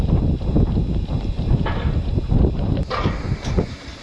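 Wind buffeting the camcorder's microphone in irregular low rumbles, with a few sharp knocks about three seconds in.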